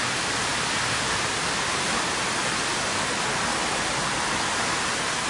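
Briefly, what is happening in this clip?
Steady rush of a large stone fountain, water spilling continuously over its tiered basins.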